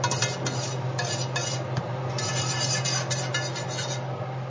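Metal whisk clicking and scraping rapidly against a stainless steel sauté pan as butter is whisked while it browns, over a steady low hum. The whisking stops about four seconds in as the pan comes off the burner.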